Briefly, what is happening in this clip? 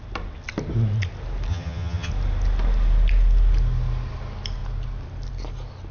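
Close-miked eating.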